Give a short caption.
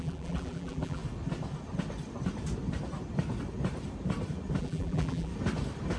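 Devagiri Express passenger coach running on the track, heard from the coach doorway: a steady wheel rumble with rapid clicks of the wheels over rail joints and points.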